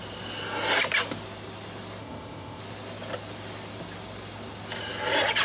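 Paper being cut with a paper cutter: two short rasping cuts, one about a second in and another near the end.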